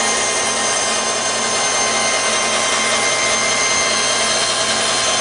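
Band saw running steadily and cutting wood, a loud even machine noise with a constant whine, which cuts off suddenly near the end.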